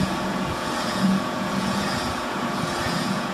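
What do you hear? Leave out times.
Boring machine running, its boring bar turning inside a connecting rod's big-end bore and cutting the stainless steel metal spray to size.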